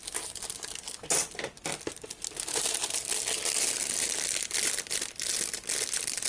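Clear plastic bag crinkling as hands handle and pull at it, with one sharp crackle about a second in and denser crackling in the second half.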